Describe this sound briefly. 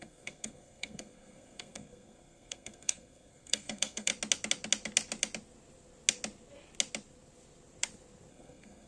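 Plastic clicking of the controls on a JVC KD-DB95BT DAB+ car radio as it is stepped through DAB channels and stations.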